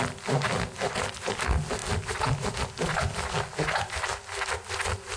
Tubbing wet fake leather. Very annoying sound.